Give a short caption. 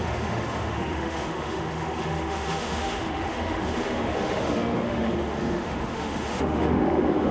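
Car engine and tyre noise heard from inside the cabin while driving.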